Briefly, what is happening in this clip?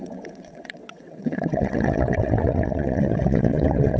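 Scuba diver's exhaled bubbles, heard through an underwater camera housing.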